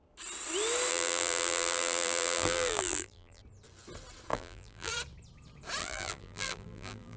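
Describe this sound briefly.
Power drill drilling holes to mount a wooden birdhouse overhead.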